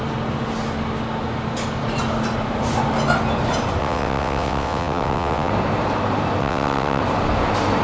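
Fast inclined elevator running on its track: a steady rumble with a hum that drops lower about halfway through, and a few faint clicks in the middle.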